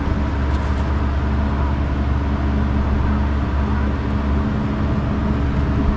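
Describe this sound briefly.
A steady low mechanical hum with a few constant tones, unchanging throughout.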